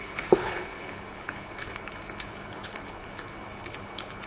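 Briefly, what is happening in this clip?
Typing on a computer keyboard: a couple of separate clicks.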